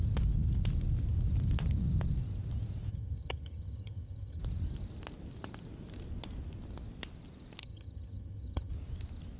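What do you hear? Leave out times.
A dying fire of burning timber and embers crackling.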